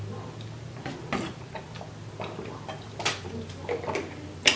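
Person gulping a drink from a plastic bottle: a string of soft swallowing clicks, with a louder noise near the end.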